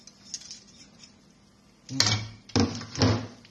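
Kitchen dishes and cookware being handled: quiet with faint ticks at first, then a few sharp clattering knocks over the last second and a half.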